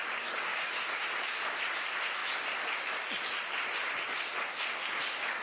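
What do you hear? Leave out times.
A live audience applauding: many hands clapping together at a steady, even level, breaking out suddenly and never letting up.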